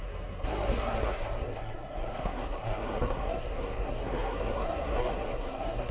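BMW F700GS motorcycle's parallel-twin engine running with a steady low rumble, mixed with street-traffic noise. The sound gets louder and fuller all at once about half a second in.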